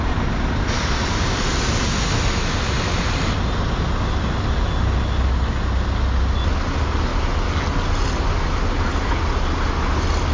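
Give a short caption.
Scania multi-axle bus's diesel engine running with a steady low rumble as the bus pulls slowly around.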